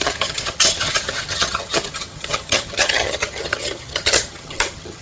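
Irregular light clicks and rustles of computer parts and their packaging being handled by hand, with sharper clicks about half a second in and twice near the end.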